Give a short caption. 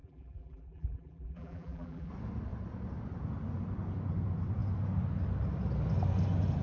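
Street traffic.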